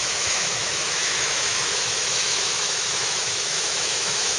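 Loud, steady rush of falling water from Wailua Falls, a 173-foot twin waterfall.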